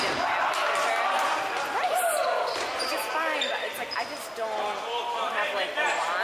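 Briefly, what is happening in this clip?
Dodgeballs bouncing and smacking on a hardwood gym floor in a fast rally, several sharp hits scattered through the moment, over players shouting in an echoing gymnasium.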